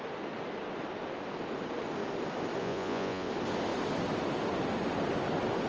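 Steady hiss of a small steam locomotive letting off steam while it shunts, growing slowly louder.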